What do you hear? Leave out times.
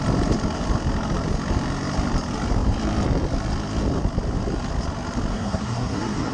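Yamaha RX135's single-cylinder two-stroke engine running as the motorcycle is ridden, its pitch rising and falling as the throttle opens and closes.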